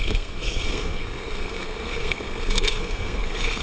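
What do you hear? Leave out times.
Choppy sea water sloshing and lapping around a swimmer at the surface, heard close up at the waterline as a steady wash, with a few small splashes.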